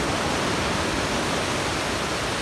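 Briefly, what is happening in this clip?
Ocean surf breaking and washing up the shore: a steady, even rushing noise.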